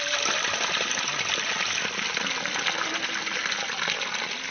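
Water from a small spring running out of a hole in an earthen bank and trickling down a narrow channel: a steady rushing hiss.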